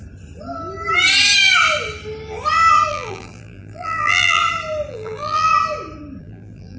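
Domestic cats yowling in a fight standoff: a run of long, wavering aggressive yowls that slide up and down in pitch, several in succession, the loudest about a second in.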